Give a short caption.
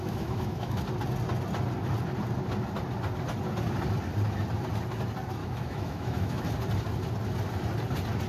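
Engine of a small zoo tourist train running steadily as it carries riders along, heard from an open carriage: a constant low hum with faint rattles over it.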